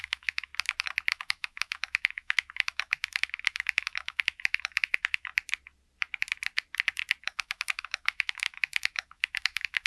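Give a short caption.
Fast continuous typing on an SPM AL66A full-aluminium 66-key mechanical keyboard with high-content PBT keycaps: a dense run of key clacks.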